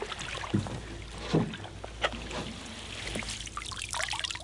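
Water sloshing and swirling around a person's chest waders as he wades through shallow pond water, with three sharper splashes in the first half.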